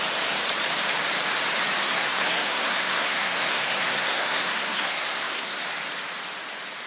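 A steady, even hiss with no beat or tune, fading away over the last two seconds.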